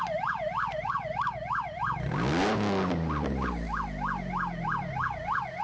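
Ford Mustang GT's V8 idling, with one rev about two seconds in that rises and falls away over the next two seconds. Over the idle, a siren wails up and down about three times a second, breaking off during the rev and then carrying on.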